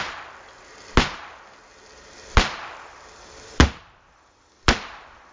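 Ruger Mark III .22 LR semi-automatic pistol firing five shots at an irregular pace, roughly one a second, each crack followed by a short fading echo.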